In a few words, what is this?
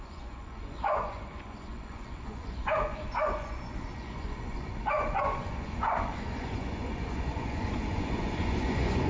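train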